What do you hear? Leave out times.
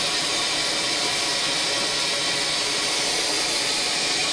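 Steady hiss of carbon dioxide gas flowing from a regulated cylinder through tubing into a glass tube.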